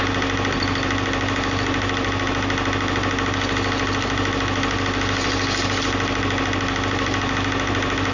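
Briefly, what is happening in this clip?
Film projector running steadily, a constant mechanical hum that never changes in pitch or level, with a few faint clicks now and then.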